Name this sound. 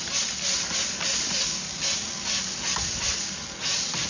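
spray bottle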